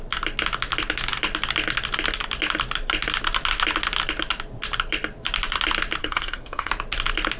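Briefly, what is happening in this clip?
Continuous fast typing on a Keychron K2 mechanical keyboard fitted with Gateron Milky Yellow linear switches on an integrated aluminium plate, with stock keycaps and no dampening.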